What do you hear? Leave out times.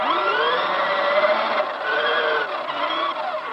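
Electric motor and gear whine of a Kyosho Mini-Z Overland H2 Hummer RC car, its pitch sliding up and down with the throttle.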